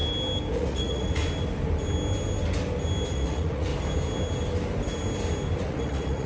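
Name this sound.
clothes dryer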